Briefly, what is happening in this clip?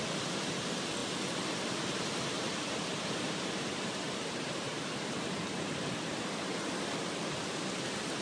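Heavy rain pouring down in a windy storm: a steady, dense hiss of the downpour.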